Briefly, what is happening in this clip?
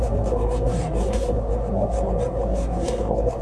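Watercolor paintbrush stroking paint onto laser-cut birch plywood: soft, faint scratchy brushing over a steady low hum, with an occasional faint tick.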